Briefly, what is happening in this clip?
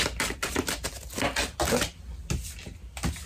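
Tarot cards being shuffled and handled by hand: a run of quick, irregular card clicks and slaps.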